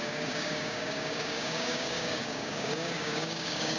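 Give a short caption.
Vintage two-stroke snowmobile engines running as sleds pass and ride off.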